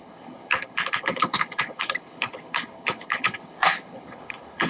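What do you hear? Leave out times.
Typing on a Commodore 128 keyboard.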